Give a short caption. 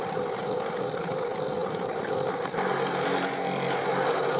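Benchtop drill press running steadily as its 10 mm bit bores a row of holes through wooden strips.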